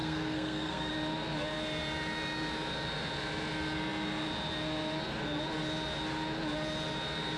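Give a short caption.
Shapeoko CNC router's spindle running at speed as its bit mills a circular pocket into a hardwood block: a steady whine of several held tones over the hiss of cutting.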